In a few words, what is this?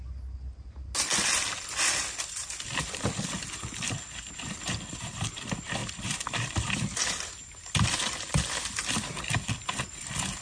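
digging tool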